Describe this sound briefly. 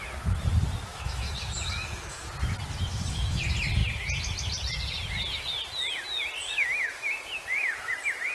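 Several songbirds singing, with quick trills and chirps overlapping all through.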